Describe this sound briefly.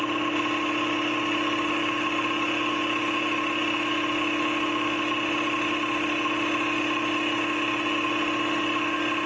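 Campbell Hausfeld 60-gallon twin-piston air compressor with a 3.2 hp 240 V electric motor, running steadily under load as it pumps up its tank toward the shutoff pressure. A steady hum with a high whine over it.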